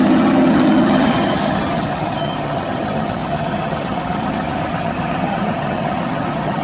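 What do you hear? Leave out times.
Komatsu PC200 excavator's diesel engine running steadily.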